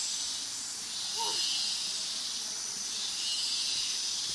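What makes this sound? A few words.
insects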